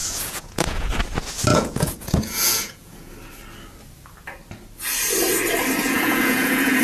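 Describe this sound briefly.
A few knocks and clicks.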